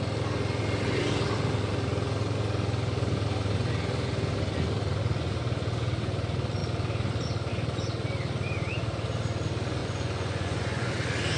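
Street traffic of motorbikes and cars running steadily, with a vehicle passing about one and a half seconds in and another near the end.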